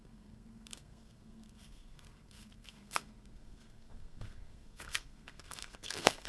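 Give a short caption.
Plastic shrink wrap being cut open and peeled off a boxed CD set. Scattered light clicks and scrapes come first.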